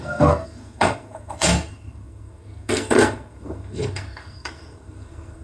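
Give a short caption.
Aluminium pressure cooker handled on a kitchen counter and on a gas stove: scattered light clicks and knocks.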